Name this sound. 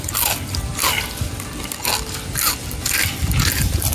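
chewing crisps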